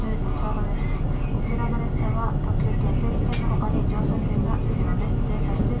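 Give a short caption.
Running noise of a JR 651-series electric train heard inside the passenger car.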